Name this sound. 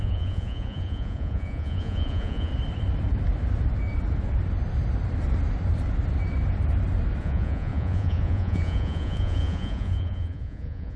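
traffic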